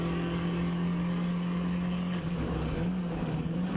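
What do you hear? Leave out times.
Abarth 500 race car's turbocharged four-cylinder engine heard from inside the stripped cabin at racing speed, mostly held at steady high revs.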